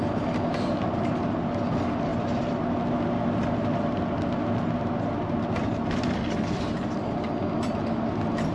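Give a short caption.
Class A motorhome driving, heard from inside the cab: a steady engine and road drone with a constant whine, and frequent light clicks and rattles.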